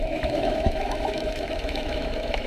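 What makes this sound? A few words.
boat motor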